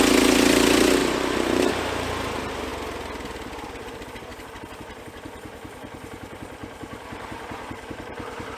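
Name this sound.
sawmill engine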